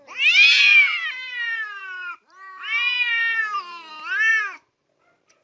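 Domestic cats yowling at each other in a standoff: two long, drawn-out yowls that waver up and down in pitch, breaking off about a second before the end.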